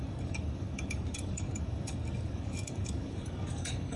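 Small, irregular dry clicks and crackles as fingers crumble soil from a plant's root ball and crumbs drop onto a plastic tray, over a steady low rumble.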